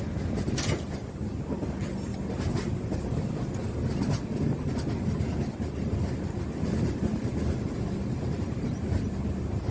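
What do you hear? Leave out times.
Passenger train running along the track: a steady low rumble with the clickety-clack of wheels over rail joints.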